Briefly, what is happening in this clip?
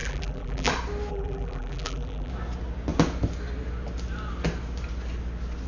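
Trading cards being handled: a handful of sharp, scattered clicks and taps as cards are flicked through and set down on the table, over a steady low electrical hum.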